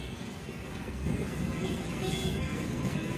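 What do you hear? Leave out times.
Busy city road traffic: a steady rumble of engines and tyres.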